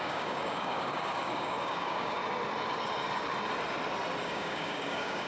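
Model passenger train running along its track: a steady rolling noise of the motor and wheels on the rails.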